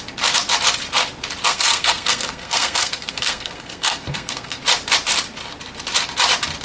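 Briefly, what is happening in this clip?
A plastic 7x7 Rubik's cube being turned rapidly in a speedsolve: a dense run of quick clicking and clacking layer turns.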